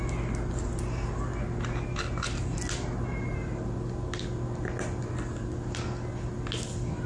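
Light, irregular clicks and taps of a diamond painting drill pen picking up resin drills from a plastic tray and pressing them onto the canvas, over a steady low hum.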